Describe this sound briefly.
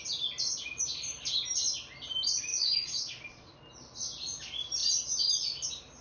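Brimstone canary × greenfinch hybrid singing.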